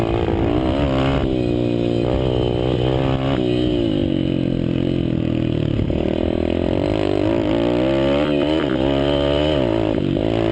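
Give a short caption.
Mini motocross bike engine revving up and down again and again as it is ridden along a dirt track.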